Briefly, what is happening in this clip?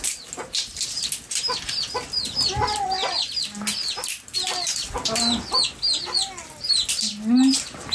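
Chickens clucking, with many short high-pitched calls scattered throughout. Now and then there is a knock or clatter as pots and basins are handled.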